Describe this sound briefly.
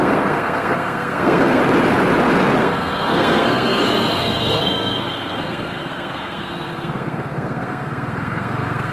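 Wind rushing over the microphone on a moving Yamaha R15 V3 sport motorcycle, with its single-cylinder engine running underneath.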